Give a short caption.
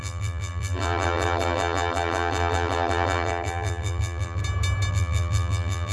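Nathan Airchime K5LLA five-chime diesel locomotive horn sounding long blasts with a short one between, the grade-crossing signal, over a low locomotive rumble; on one passing its chord drops in pitch as the locomotive goes by. In the later part a railroad crossing bell rings steadily under the horn.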